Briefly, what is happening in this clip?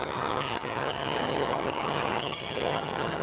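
Echoing sports-gym ambience: many people talking at once, blurred into babble by the large hall, with scattered thuds and knocks of play on the courts.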